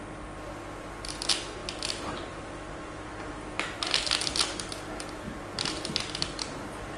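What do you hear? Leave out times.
A shaker jar of tiny sugar sprinkles (nonpareils) shaken in about four short bursts, the beads rattling inside and scattering onto a chocolate-coated chestnut and paper.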